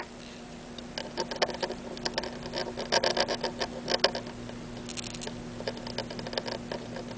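Soldering iron tip and solder wire working into a circuit board's flux-coated vias, making small, irregular clicks and crackles that thin out in the second half. A steady low hum runs underneath.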